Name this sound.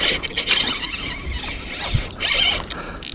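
fishing reel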